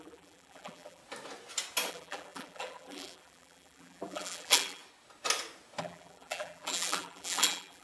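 A run of sharp clicks and clatters of hard objects being handled, a dozen or so in irregular bunches over several seconds. The loudest comes about halfway through.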